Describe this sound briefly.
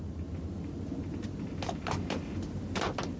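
Footsteps and knocks of people running and jumping across a rooftop.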